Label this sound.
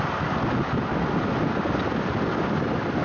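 steam whistle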